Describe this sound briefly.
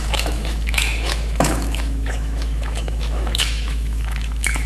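Close-miked eating: a run of short, crisp crunching bites and chewing. A steady low hum runs underneath.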